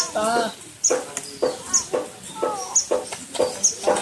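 Chickens clucking, short calls about twice a second from about a second in, with short high bird chirps repeating over them.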